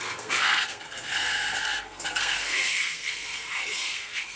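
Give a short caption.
Iron sheet turning on a metal-spinning lathe while a long hand-held spinning bar is pressed against it to form it over the mould: an uneven scraping and rubbing of tool on metal.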